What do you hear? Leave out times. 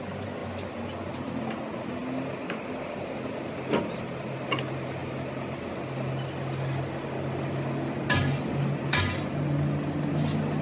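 Metal steering gear box parts clinking as they are handled on a workbench: a handful of sharp clinks.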